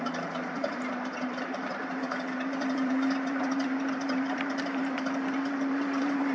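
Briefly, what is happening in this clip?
Single-engine floatplane's piston engine and propeller running at low power as it taxis slowly on the water.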